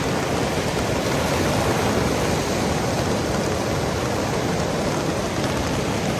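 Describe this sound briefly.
Heavy rain falling in a steady, continuous hiss.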